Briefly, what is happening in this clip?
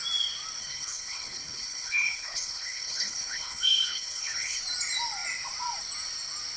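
Small birds chirping and calling outdoors: many short, scattered notes and trills, over a steady high-pitched drone in the background.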